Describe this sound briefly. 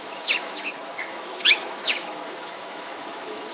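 Small bird chirping in quick runs of short, high calls.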